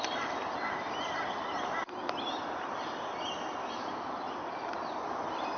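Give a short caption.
Outdoor ambience: birds chirping and calling on and off over a steady background hiss.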